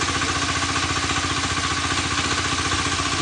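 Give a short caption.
Small engine running steadily at one constant speed.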